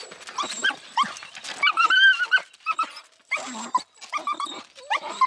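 Excited dog whining and yelping in short, high calls, with one longer whine that rises and falls about one and a half seconds in.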